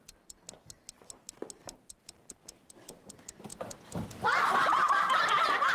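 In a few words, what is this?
ping-pong ball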